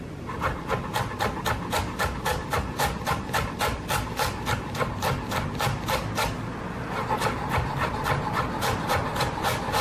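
Chef's knife chopping carrot slices on a bamboo cutting board, a steady run of sharp knocks about three to four a second. The knocks go softer for a moment about half a second in and again around six and a half seconds in.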